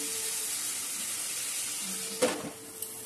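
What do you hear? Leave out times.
Onion-tomato masala and potatoes sizzling as they fry in a non-stick kadai while being stirred, the masala being cooked down.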